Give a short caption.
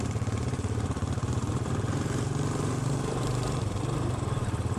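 Royal Enfield Continental GT's 535 cc single-cylinder engine running at road speed, with wind rushing over the helmet-mounted microphone.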